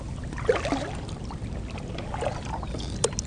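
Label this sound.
paddle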